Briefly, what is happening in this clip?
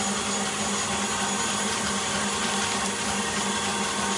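Steady whirring hum of a running kitchen appliance, even in level, with a constant low tone underneath.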